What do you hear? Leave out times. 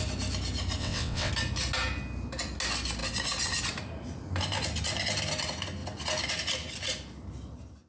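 Chemical paint remover fizzing and crackling on a bike frame and chrome handlebar as the softened paint blisters and lifts, a dense crackling hiss that cuts out abruptly several times.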